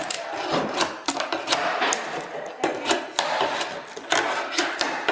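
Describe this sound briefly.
Steel pry bar scraping along a subfloor and prying off wooden carpet tack strip: a quick run of clicks, knocks and wood cracking.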